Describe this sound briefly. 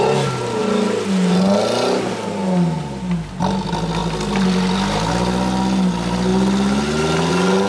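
Suzuki Grand Vitara 4x4 engine revving hard and unevenly while it claws up a rutted mud slope.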